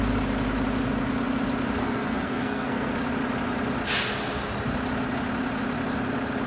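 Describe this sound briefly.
Front-loader garbage truck idling steadily.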